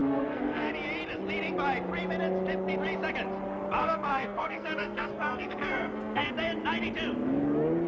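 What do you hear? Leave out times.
Several racing car engines revving and passing, their pitch rising and falling and overlapping.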